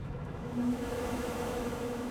Cais do Sodré, Lisboa, Portugal - Vent pipes on peer
Air pushed through a vent pipe by the waves under the new pedestrian peer in Cais Do Sodre, Lisbon, Portugal. Background sounds of sea gulls, engine, people chatting. Originally, I thought it was a sound art piece as there are many of these vents singing on the peer, but Ive seen similar structures elsewhere. Recorded with a Zoom H5 with the standard XYH-5 head. Slight low frequency cut to remove excess wind noise and very light mastering.
12 February 2017